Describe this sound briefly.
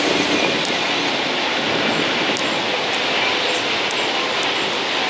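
Steady wash of distant engine noise, with faint scattered clicks and rustles of gloved hands digging through wood-chip mulch and stones.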